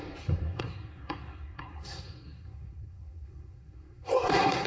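Tennis ball bounced several times on a hard court before a serve, then struck hard with a racket on the serve about four and a half seconds in.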